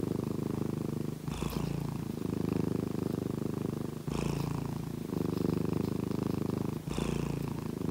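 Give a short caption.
Domestic cat purring steadily and contentedly.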